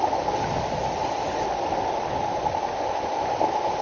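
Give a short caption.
Steady rush of river water running over rocks in a shallow shoal, an even noise with no distinct events.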